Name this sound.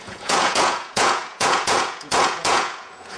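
pistol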